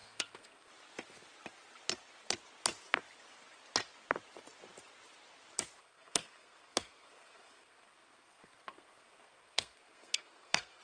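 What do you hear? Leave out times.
Hammer blows on iron being hand-forged into a log dog with stone tools.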